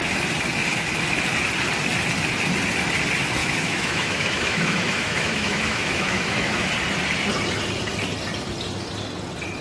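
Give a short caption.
Chicken wings deep-frying in hot oil, a steady sizzle.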